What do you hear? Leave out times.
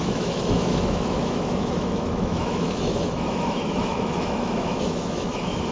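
Garden hose spraying water onto a running heat pump outdoor unit: a steady hiss of spray over the steady hum of the compressor and condenser fan.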